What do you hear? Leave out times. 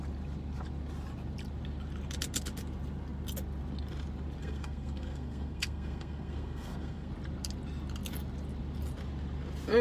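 Thin aluminium foil takeout pan crinkling and clicking as it is handled and food is picked out of it by hand, with light eating sounds, over a steady low hum inside a car.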